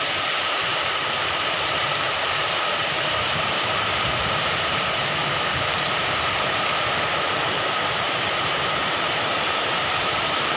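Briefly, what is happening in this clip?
Heavy rain pouring steadily onto wet paving: a dense, even hiss.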